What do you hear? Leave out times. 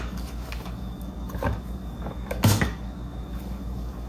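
Kitchen work.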